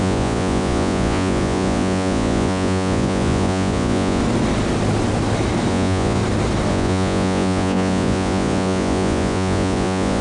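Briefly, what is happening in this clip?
Steady room tone.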